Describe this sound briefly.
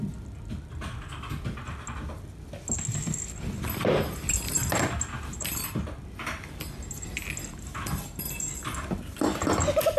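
A plastic lattice cat-toy ball rattling and jingling as a cat bats it.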